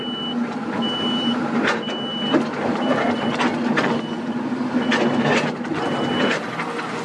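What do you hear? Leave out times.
Kobelco SK200 excavator's diesel engine running steadily under load while the steel bucket digs and scrapes through rock and dirt, with frequent knocks and clatters of stones.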